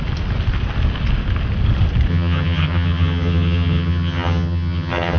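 Wind buffeting the action camera's microphone on a mountain bike riding fast down a dirt singletrack, with the rumble of the tyres and scattered clicks and rattles from the bike over bumps, the loudest about four and a half seconds in.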